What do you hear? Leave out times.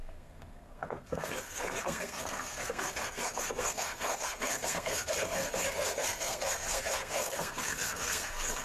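Steel wire brush scrubbing a steel shovel blade under liquid in a plastic basin, scouring off rust in fast back-and-forth strokes with a wet, gritty rasp.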